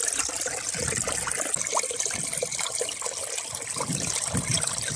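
Shallow rocky stream running and trickling, with a soft water flask held under the surface gurgling and bubbling as it fills.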